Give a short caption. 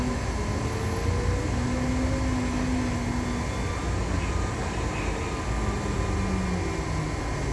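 Inside a LiAZ-6213.22 articulated bus under way: the diesel engine and road noise rumble steadily.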